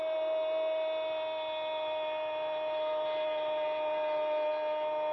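A male football commentator's long held goal cry, a drawn-out 'gooool' shouted on one high note that sinks slightly in pitch, marking a converted penalty. It begins with a quick breath and a short lower note, then holds for about six seconds.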